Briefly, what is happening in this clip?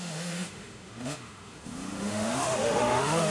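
Enduro dirt bikes riding a dirt course one after another, engines revving up and falling back over and over as they pass.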